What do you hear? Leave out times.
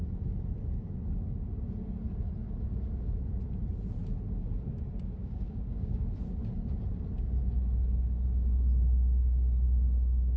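Steady low road and engine rumble inside a moving Toyota Kijang Innova Reborn at highway speed.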